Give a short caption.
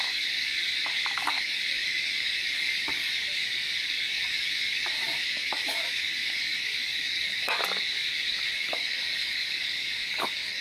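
A steady chorus of insects chirring, with scattered clinks and knocks from hands handling nesting camping cookware and a knife on a wooden board.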